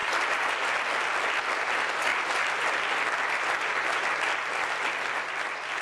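Audience applauding, a dense, steady clapping that begins to fade near the end.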